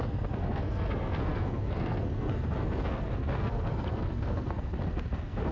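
Steady wind buffeting on the microphone of a moving Triumph 900cc motorcycle, over a constant low rumble from the bike at cruising speed.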